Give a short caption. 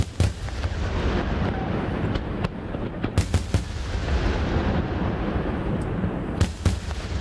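Aerial firework shells bursting in quick succession.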